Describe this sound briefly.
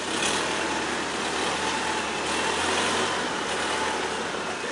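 Motorboat engine running steadily at cruising speed, a constant low hum, with water rushing along the hull.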